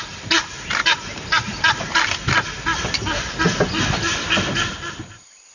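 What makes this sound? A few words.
goose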